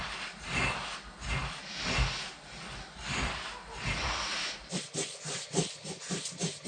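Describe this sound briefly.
Hands mixing and squeezing crushed biscuits with melted butter in a bowl, a soft crumbly squishing.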